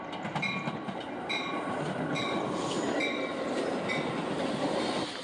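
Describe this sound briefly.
Metra bilevel commuter train pulling into the station behind a cab car and pushed by a diesel locomotive.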